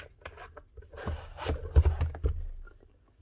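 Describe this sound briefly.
Scrapes, rubs and a few dull knocks as a Bosch hammer is turned over by hand on a concrete workbench.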